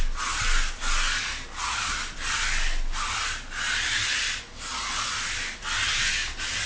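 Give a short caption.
Sticky lint roller rolled quickly back and forth over a fabric mat.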